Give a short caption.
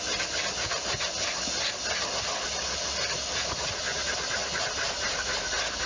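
Canister wet-and-dry vacuum cleaner running steadily with a hissing suction, its hose nozzle scrubbing back and forth over car footwell carpet in a fast rhythmic scraping.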